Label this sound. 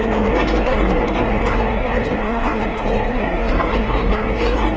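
coffee machine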